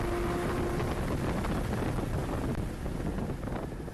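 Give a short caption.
Porsche 981 Cayman GT4's flat-six engine heard from inside the cabin, accelerating hard with the pitch climbing and dropping back at each upshift.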